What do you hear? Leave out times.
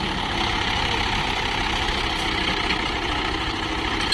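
Swaraj tractor diesel engine running steadily under heavy load as it drags a loaded trolley through deep sand.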